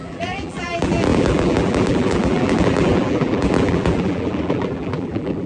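Fireworks going off: a rapid run of sharp cracks and pops starting about half a second in, lasting about three seconds and then dying away.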